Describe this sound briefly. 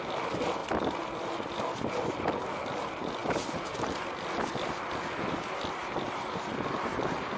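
A treaded wheel rolling along a concrete sidewalk: a steady rolling noise with wind on the microphone, broken by sharp clacks as it crosses pavement joints and cracks.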